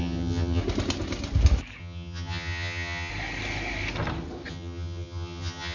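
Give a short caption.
Kitchen knife scoring a whole fish on a wooden chopping board: a run of knocks and cuts.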